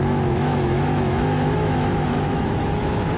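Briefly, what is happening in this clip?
Dirt late model race car's V8 engine lapping a dirt oval, its pitch rising and falling through the corners.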